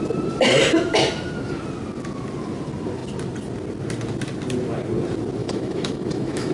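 A person coughing: three quick coughs about half a second in, then scattered faint clicks.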